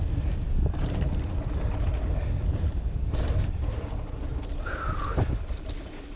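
Wind buffeting the microphone as a mountain bike is ridden fast down a rough trail, with knocks and rattles of the bike over the ground and a short falling squeal a little after four and a half seconds in.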